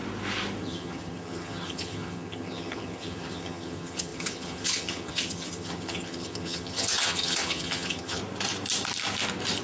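Foil wrapper of a cube of fresh yeast crinkling as it is peeled open and the yeast crumbled out. Scattered sharp crinkles at first, coming thicker and louder over the last few seconds.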